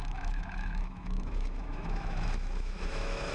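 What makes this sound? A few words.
car engine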